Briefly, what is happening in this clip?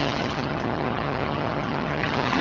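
Choppy river water sloshing and splashing against granite embankment steps, in irregular surges with a few sharper splashes. Gusty wind buffets the microphone.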